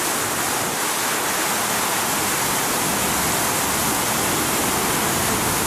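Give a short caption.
Water gushing at high pressure from a sheared fire hydrant, a steady rushing hiss.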